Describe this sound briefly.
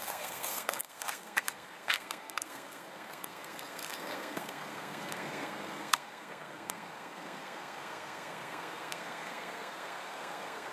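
Steady faint outdoor background noise.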